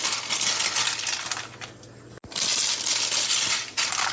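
Plastic boil-in-bag rice pouch crinkling as it is handled and pushed down into a saucepan, in three stretches of crackling.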